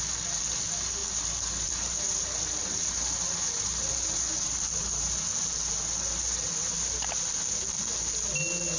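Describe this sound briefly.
Butter sizzling steadily on an iron dosa tawa as skewers of paneer and onion cubes fry in it. A single sharp click sounds late on.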